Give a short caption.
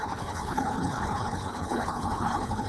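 Steady engine running with the noise of a vehicle on the move: a constant low hum with a steady mid-pitched tone over it.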